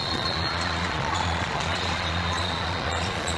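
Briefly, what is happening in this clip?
Basketball game in play on a hardwood court: the ball bouncing as it is dribbled, with short high squeaks that come and go, over the steady echoing noise of a large hall.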